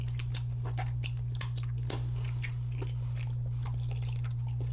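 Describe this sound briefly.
Close-miked eating of a seafood boil.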